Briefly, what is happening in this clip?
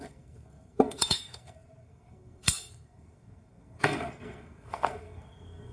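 Scattered clinks and knocks of a spoon and measuring cup against a blender jar as chopped cooked cassava is spooned in, about a dozen separate taps with short pauses between them.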